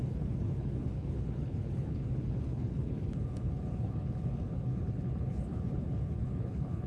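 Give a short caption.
Steady cabin noise of a Boeing 777-300ER airliner at cruise: a constant low rumble of engines and rushing air.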